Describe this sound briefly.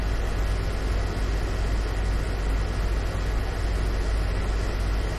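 A Bajaj Popular Ultra induction cooker running at 1400 W with a pot of water on it: a steady whir of its cooling fan over a low hum. The cooker is working again after an E8 error repair.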